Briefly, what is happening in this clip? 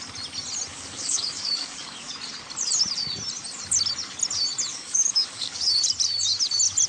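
Mountain white-eye (Zosterops montanus) singing: a fast, unbroken, high-pitched twittering of short notes sweeping up and down, with no real pauses.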